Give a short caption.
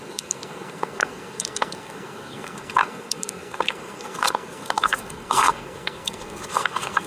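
Irregular light clicks and wet crunchy handling: pearls clicking against one another in the palm and against the shell as fingers work them out of the soft flesh of an opened freshwater mussel.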